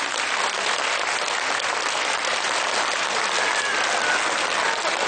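Theatre audience applauding steadily, with a brief high tone sliding slightly downward about three and a half seconds in.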